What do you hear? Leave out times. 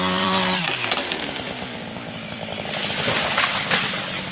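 Husqvarna two-stroke chainsaw running at high revs, cutting through a tree trunk, its pitch dipping and rising as the chain bogs in the cut.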